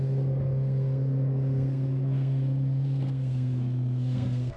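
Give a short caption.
Small outboard motor running steadily as the micro skiff moves, with spray off the hull.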